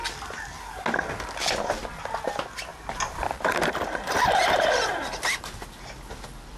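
Handling noise around the camera-carrying RC buggy: scattered clicks and knocks as the front door is opened and the car is carried out, a sharp knock about three and a half seconds in as it is set down on the concrete path, then a squeak falling in pitch.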